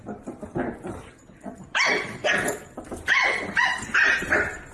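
A dog barking: a few quieter barks, then a run of about six short, sharp, high-pitched barks starting about two seconds in.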